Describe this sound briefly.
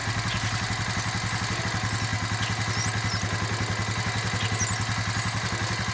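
Honda Rancher 350 ATV's single-cylinder four-stroke engine idling steadily.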